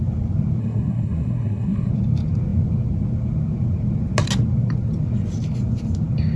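Steady low room hum, with a sharp click about four seconds in and a few faint ticks after it as a plastic paint comb is lifted off the canvas and set down on the table.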